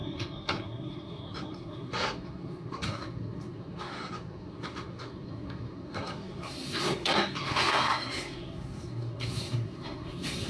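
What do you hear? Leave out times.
Small screwdriver working screws out of an opened laptop's internals: scattered light clicks and taps of metal on metal and plastic.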